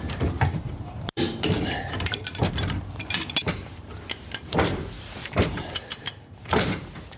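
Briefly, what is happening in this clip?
A long torque wrench and socket working the steel bolts of a weight-distribution hitch's ball mount, which are being torqued down to 257 lb: irregular metallic clicks, clanks and knocks as the wrench is heaved on and reset.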